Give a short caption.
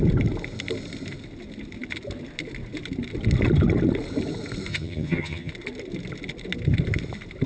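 A scuba diver breathing through a regulator, heard from an underwater camera.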